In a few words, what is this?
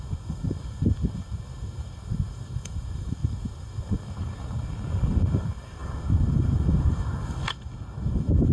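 baseball bat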